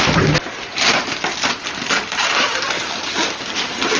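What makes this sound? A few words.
plastic bag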